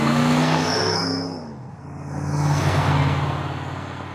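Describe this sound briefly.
Exhaust of an LS V8 in a Chevrolet C10 pickup, heard through a Flowmaster 80 Series cross-flow muffler.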